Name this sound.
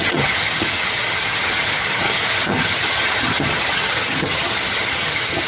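knocks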